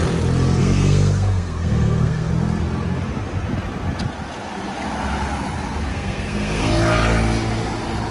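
Street traffic: cars and a van driving past close by, with engine hum and tyre noise. The sound swells as a vehicle passes near the start and again about seven and a half seconds in.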